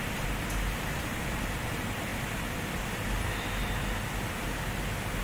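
Steady hiss of recording background noise, even from low to high, with a low hum underneath and no distinct events.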